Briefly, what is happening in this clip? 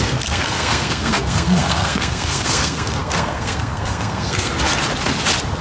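Footsteps and scuffing on a plastic tarp laid over grass, with a few sharp knocks scattered through.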